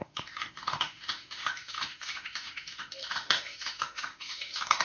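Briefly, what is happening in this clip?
Irish Terrier puppy crunching and chewing an ice cube.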